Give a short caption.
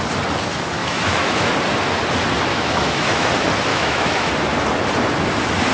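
Ocean surf.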